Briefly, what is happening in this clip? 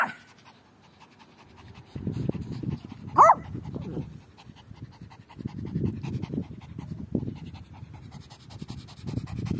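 Puppies playing: about a dozen short, sharp, high yips, often in quick pairs or clusters, with stretches of lower rumbling noise and panting between them.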